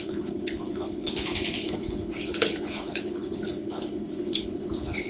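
Close mouth sounds of a man eating chicken and samosa by hand: wet chewing and lip-smacking with sharp clicks every second or so, and a brief crackly stretch about one and a half seconds in.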